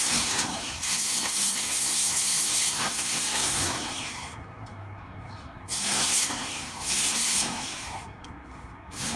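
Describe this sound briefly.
Black & Decker BXPW1300 electric pressure washer running in spells, its motor and pump starting and stopping several times as the spray gun trigger is worked, with the hiss of the water jet while it runs and the motor pitch gliding up and down at each start and stop.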